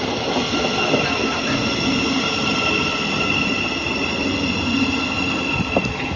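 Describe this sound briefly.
Thameslink Class 700 electric multiple unit alongside the platform: a high electric whine of several steady tones over a rumble of wheels and running gear.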